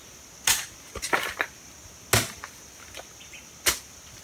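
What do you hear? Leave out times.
Several sharp, brief clicks or snaps.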